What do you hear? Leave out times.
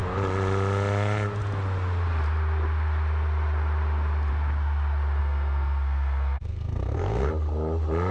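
Toyota GR Yaris's turbocharged 1.6-litre three-cylinder engine heard at the tailpipe through a GRP Engineering aftermarket exhaust while driving. The revs climb and fall back again and again through gear changes and lifts off the throttle, with two stretches of steady cruising tone between.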